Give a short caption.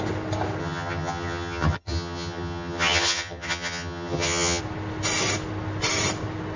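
Liquid sprayed from a sprayer onto a surface.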